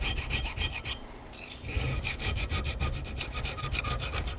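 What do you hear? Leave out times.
Hand file cutting a metal part, removing the excess from a hand-made replacement pistol transfer bar.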